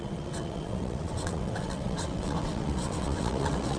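Pen writing on paper: a faint run of short scratching strokes as a line of working is written out.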